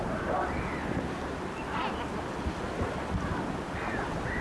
Soundscapes > Nature
lake shore-day 1
Ambient recording in a lake shore. Medium wind. Some seagulls and dogs might be heard.